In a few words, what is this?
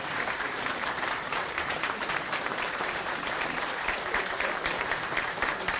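applause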